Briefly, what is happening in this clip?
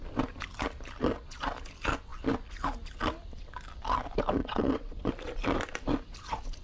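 Clear, hard ice cubes being bitten and crunched between the teeth.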